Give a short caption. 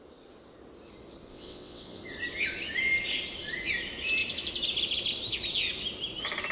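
Birdsong.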